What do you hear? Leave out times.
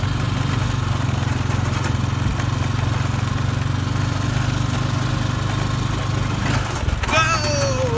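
Honda ATV engine running steadily while riding, with wind buffeting the phone's microphone.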